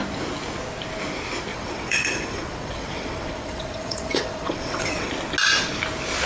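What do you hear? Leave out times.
A person chewing bacon with the mouth closed. A few short sharp knocks stand out.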